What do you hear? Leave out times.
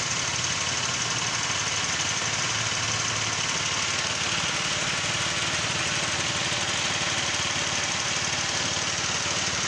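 Floodwater in a swollen, muddy river rushing and churning over rocks.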